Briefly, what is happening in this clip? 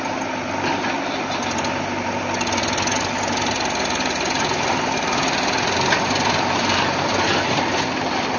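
Diesel engines of a Mahindra tractor and a JCB 3DX backhoe loader running steadily.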